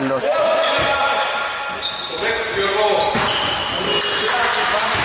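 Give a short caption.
Basketball game sounds in a large gym: the ball bouncing on the hardwood floor, many short, high-pitched sneaker squeaks, and players' voices calling out.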